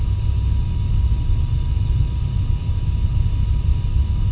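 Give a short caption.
Steady in-flight cabin noise of an ATR 72-600's Pratt & Whitney PW127M turboprop engines and six-blade propellers: a low rumble with a thin, even whine, heard from a seat beside the propeller.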